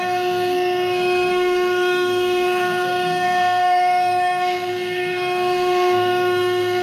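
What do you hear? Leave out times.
Water-cooled CNC router spindle running at speed with a steady high whine.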